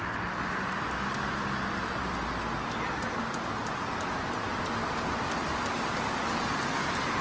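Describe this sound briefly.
Many people clapping at a distance in a street, a steady patter of hand claps.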